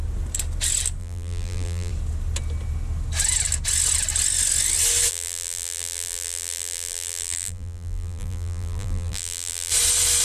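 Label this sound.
power tool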